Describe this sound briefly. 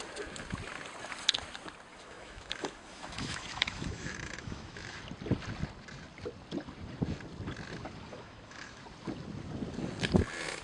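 Sea water lapping against the hull of a small boat, with wind on the microphone and scattered light knocks and clicks.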